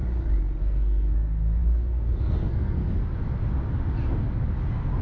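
A car driving slowly along a town street: a steady low rumble of tyres and engine with traffic around it, plus a steady low hum that stops about two seconds in.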